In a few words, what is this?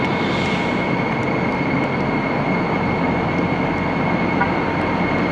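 machine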